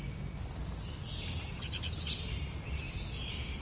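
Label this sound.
bird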